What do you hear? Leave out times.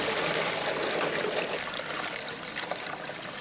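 Maple sap poured from a plastic bucket into a steaming stainless steel evaporator pan: a faint hiss.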